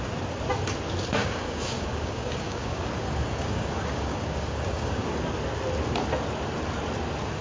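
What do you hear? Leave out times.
A car burning, the fire crackling steadily with scattered sharp pops from inside the vehicle.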